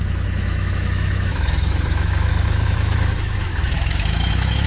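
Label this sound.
tractor engine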